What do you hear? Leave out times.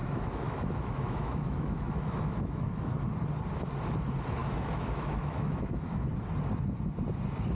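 Steady road and wind noise of a car driving, a continuous low rumble with no breaks.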